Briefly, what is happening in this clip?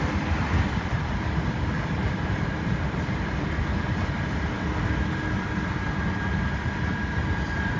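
Steady road and engine noise inside a moving car at highway speed: a continuous low rumble with a faint high steady whine over it.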